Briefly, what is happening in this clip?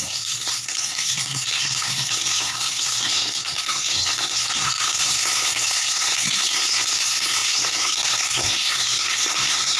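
Tomato halves and garlic cloves sizzling in hot oil in a small kadai.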